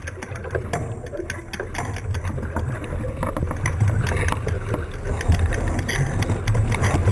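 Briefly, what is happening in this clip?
Wind buffeting an onboard camera microphone over water rushing along the hull of an 18ft racing skiff under sail.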